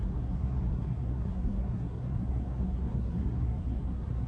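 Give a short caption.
Semi-truck's diesel engine and tyre noise at a steady highway cruise: a constant low drone with a steady hum that does not change.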